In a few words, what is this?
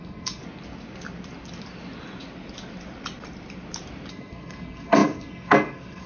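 dishes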